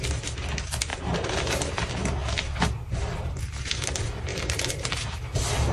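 Hands squeezing and sifting a heap of crushed orange-dyed gym chalk blocks: a dense, crunchy crackle of powder and small chunks breaking and grinding, full of quick little clicks.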